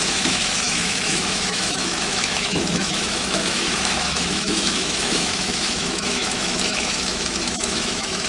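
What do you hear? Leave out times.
Diced raw potatoes sizzling in hot oil in a frying pan, stirred and scraped with a wooden spatula.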